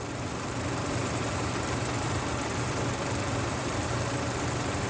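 A steady mechanical drone with a low hum and a hiss, like a motor running, fading in over the first second and then holding level.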